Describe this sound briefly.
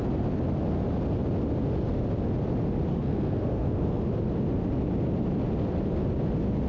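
Open-cockpit racing car at speed, heard onboard: its engine running hard under a heavy wind rumble on the microphone.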